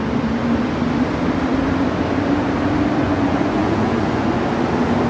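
Azur rubber-tyred metro train moving along the platform: a loud, steady rushing with a low hum whose pitch rises a little and then falls back.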